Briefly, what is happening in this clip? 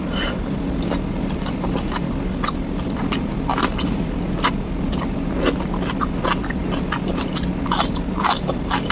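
Close-up mouth sounds of a person eating with their fingers: chewing, smacking and small wet clicks over a steady low hum.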